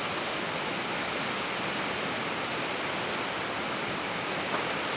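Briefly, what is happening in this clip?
Ocean surf: a steady, unbroken wash of noise that swells a little and falls back.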